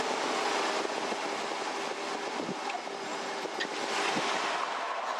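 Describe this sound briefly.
Cockpit noise of the M28's twin Pratt & Whitney PT6A turboprops as the aircraft rolls down the runway.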